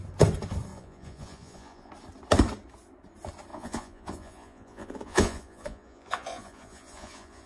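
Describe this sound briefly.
Cardboard shipping box being opened by hand: a string of irregular sharp knocks and taps.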